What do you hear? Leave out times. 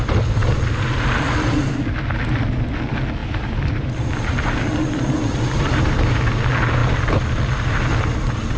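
Wind buffeting the microphone and tyres running over dirt as a mountain bike rides down a trail, a steady deep rumble with a few short knocks from bumps.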